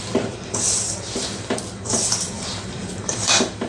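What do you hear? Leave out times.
Hand mixing mashed boiled potato with chopped onion, spices and breadcrumbs in a steel bowl: soft squishing and scraping, with irregular knocks and clinks against the metal bowl.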